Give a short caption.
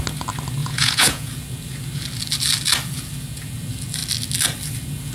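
Soapy kitchen sponges, yellow foam with a green scouring pad, ripped apart by hand in crackly tears.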